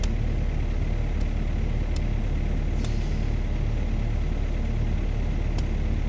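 A machete chopping and shaving the husk of a young coconut: about six sharp cuts at uneven intervals, one of them about two and a half seconds in trailing a brief scraping hiss. Under them runs a steady low engine drone.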